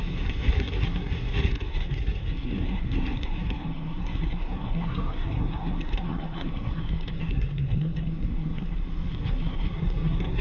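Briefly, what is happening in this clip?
Audi RS3's turbocharged 2.5-litre five-cylinder engine pulling hard under full acceleration, heard inside the cabin over heavy wind and road noise.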